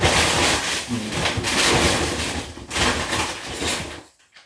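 Plastic shopping bags rustling and crinkling as hands rummage in them, with a brief pause near the end.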